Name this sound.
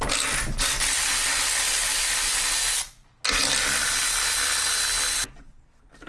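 electric ratchet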